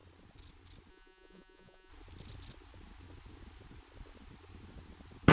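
Low, steady rumble of a light aircraft's engine, heard faintly through the cockpit intercom audio with nothing in the upper range.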